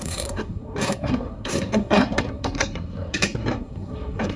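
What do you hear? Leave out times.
Socket ratchet wrench clicking in short irregular runs as it tightens the axle nut holding a compressor's plastic wheel, with the occasional louder clack of the tool against the wheel or tank.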